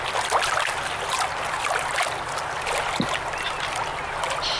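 Water lapping and trickling against a moored boat and a floating pontoon: a faint, irregular patter of small splashes.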